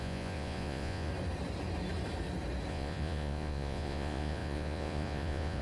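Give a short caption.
Freight cars (open-top hoppers and gondolas) of a CSX manifest train rolling past at close range, their wheels clattering steadily on the rails.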